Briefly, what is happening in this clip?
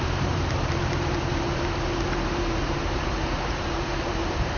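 Steady rush of flowing river water.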